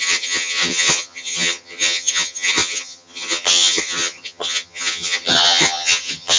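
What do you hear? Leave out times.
Scissors cutting open a parcel's black plastic wrapping, with the plastic crinkling and crackling in a run of short snips and rustles.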